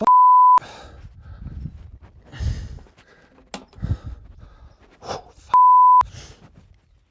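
Censor bleep: a loud, steady, single-pitch beep of about half a second, sounded twice, just after the start and again about five and a half seconds in, blanking out swearing after an electric shock. Faint breaths and mutters in between.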